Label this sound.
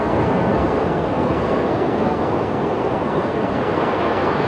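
ocean waves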